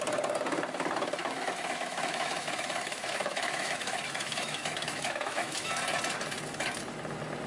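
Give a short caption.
Electrically driven ŻEFAM DVBA wood chipper chewing through a log.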